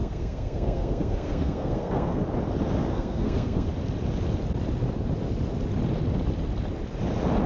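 Wind buffeting the microphone in a loud, steady rumble, with waves washing and breaking at the shoreline underneath.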